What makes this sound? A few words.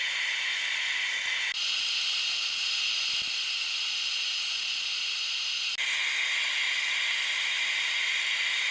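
hiss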